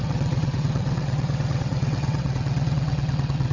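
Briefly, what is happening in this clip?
2007 Harley-Davidson Electra Glide Classic's Twin Cam 96 V-twin idling steadily through Vance & Hines mufflers, with Stage 1 fuel mapping.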